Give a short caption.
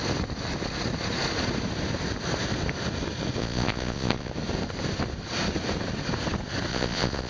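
Steady wind noise buffeting the microphone of a camera on a moving motor scooter, with the scooter's engine and road traffic underneath.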